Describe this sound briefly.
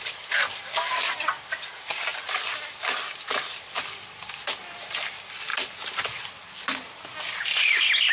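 Wet sandy mud being trodden underfoot and worked by hand in a pit: rapid squelching and slapping.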